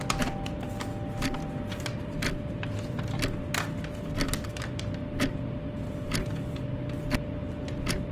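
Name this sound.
clicks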